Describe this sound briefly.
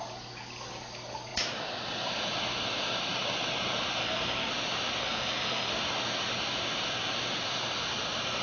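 Butane torch lighter clicking on.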